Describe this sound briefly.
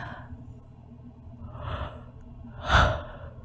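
A woman breathing slowly and softly, close to the microphone.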